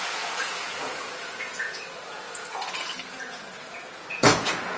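Meat-boiling water poured from a steel bowl into a hot kadhai of frying meat. The hiss and splash of the liquid hitting the hot pan fades as the pan fills, and there is a brief clatter near the end.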